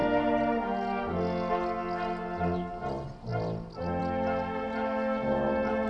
Funeral at Krásná Hora - Brass band during the funeral ceremony
Before the funeral procession departed from the church to the graveyard the brass band plays several songs.
Krásná Hora, Czech Republic, 19 August 2013, 12:39